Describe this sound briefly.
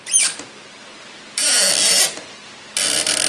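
Screwdriver tightening wire terminal screws.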